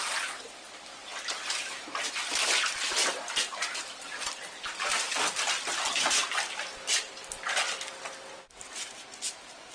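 Water splashing and sloshing in a shallow kiddie pool as Bull Terriers move and play in it, in irregular splashes that die down near the end.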